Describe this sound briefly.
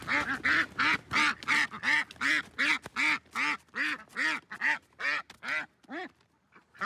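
A domestic duck quacking loudly in alarm as it is caught and held.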